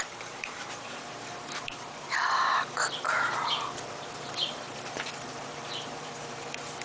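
A few sharp clicks, then a harsh, raspy animal call about two and a half seconds in, quickly followed by two shorter calls.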